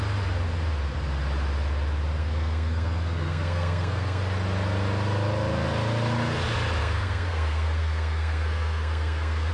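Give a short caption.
2013 Subaru STI's turbocharged flat-four with an aftermarket catback exhaust, running steadily at low revs on a chassis dyno.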